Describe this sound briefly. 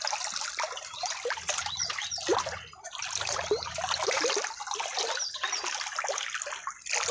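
Water splashing and trickling in quick, uneven splashes, with no steady rhythm.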